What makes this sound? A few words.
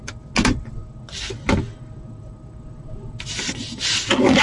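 scissors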